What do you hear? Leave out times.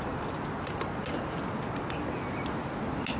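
Bonsai cutters snipping through kukui (candlenut) branches: a few sharp, separate snips.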